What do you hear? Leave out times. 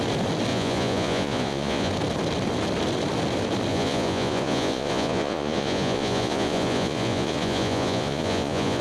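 Wind rushing over a helmet-mounted camera on a moving 2007 Kawasaki Ninja 250, with the bike's parallel-twin engine running underneath at road speed.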